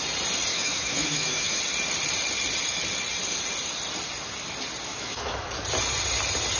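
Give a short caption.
Rear hub of an LDCNC 700c road wheel spun by hand, its freehub pawls ratcheting in a fast, steady buzz.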